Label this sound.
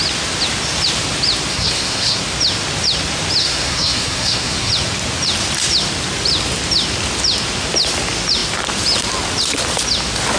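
bird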